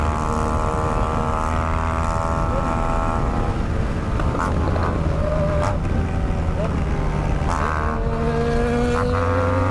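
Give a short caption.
BMW R1200 GS Adventure boxer-twin engine running at highway speed under heavy wind rush, its note rising and falling as the throttle is opened and eased.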